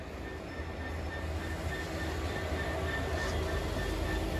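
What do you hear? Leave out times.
A train approaching along the line, its rumble growing steadily louder, with a couple of steady tones running through it.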